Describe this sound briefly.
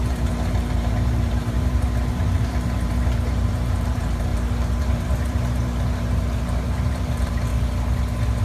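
Steady low mechanical hum of aquarium equipment running, with a couple of steady higher tones held over it.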